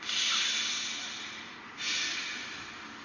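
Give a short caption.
A man taking slow, deep breaths.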